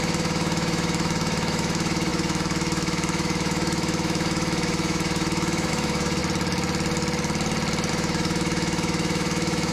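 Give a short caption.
Cub Cadet garden tractor's single-cylinder Kohler engine running steadily.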